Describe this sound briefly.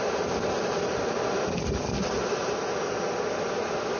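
Dyson vacuum cleaner running steadily as its bare wand sucks up lint, hair and small beads from carpet.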